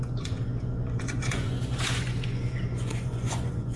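A few faint clicks and rustles of hands bending a copper wire and handling a plastic wall receptacle, over a steady low hum.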